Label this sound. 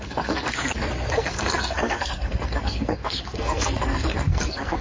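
duck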